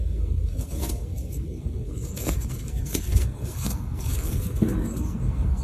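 Scattered dry crunches and scratches from a Eurasian red squirrel foraging close to the microphone in dry pine needles, over a low steady rumble.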